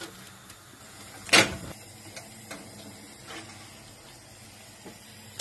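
A few knocks on a gas stove's metal grate as a whole eggplant is set down on it: a soft knock at the start, one loud short clatter about one and a half seconds in, then a few faint clicks.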